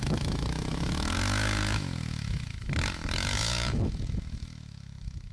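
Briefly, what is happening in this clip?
Quad bike (ATV) engine revving up and easing off as the machine is ridden around, its pitch rising and falling over and over. It grows loud as the quad passes close by, with brief hissing bursts near its loudest.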